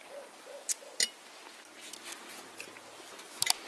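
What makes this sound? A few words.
cutlery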